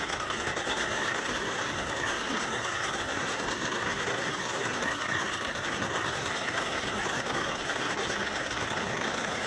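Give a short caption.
Lightning Racer wooden roller coaster train being hauled up its chain lift hill: the lift chain and anti-rollback mechanism make a loud, steady mechanical clatter.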